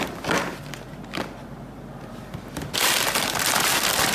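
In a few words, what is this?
plastic packaging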